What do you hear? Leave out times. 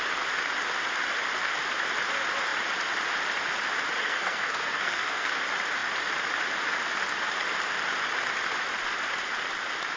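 Audience applauding.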